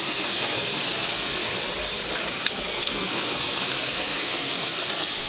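Heavy hail pelting down, a dense, steady hiss and patter of hailstones on the street, roofs and parked cars. Two sharp ticks stand out a little under two and a half seconds in.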